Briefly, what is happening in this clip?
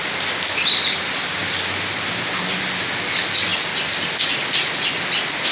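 Rain falling steadily on paving and leaves: a constant hiss with frequent short, higher sounds scattered through it.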